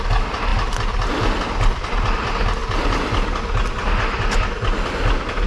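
Tractor diesel engine running steadily with a low, regular beat, with scattered clicks and knocks over it.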